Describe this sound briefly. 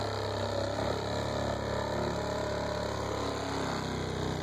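Makita cordless reciprocating saw running as its blade cuts through the asphalt shingles of a roof along a marked circle.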